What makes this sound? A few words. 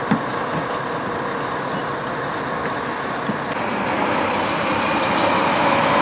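bus engine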